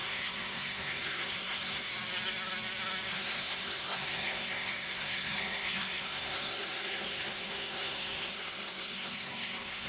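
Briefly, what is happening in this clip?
Air die grinder spinning an abrasive cartridge roll inside the aluminium exhaust port of an LS cylinder head, polishing the port smooth. It runs without a break as a steady high whine, its lower tones sagging and rising slightly as the roll bears on the metal.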